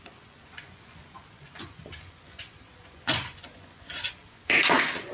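Hand tools working a small machine bolt loose on a wooden table: faint clicks of a hex key and pliers, a sharp tap about three seconds in, then a louder clatter lasting most of a second about four and a half seconds in as the freed bolt, nut and pliers are set down on the wood.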